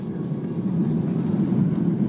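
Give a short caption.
Jet airliner cabin noise heard from a window seat over the wing.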